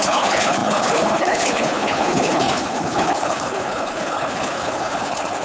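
T-330 crawler bulldozer running as it climbs steel ramps onto a rail flatcar: steady machinery noise with a few short metallic clicks in the first half.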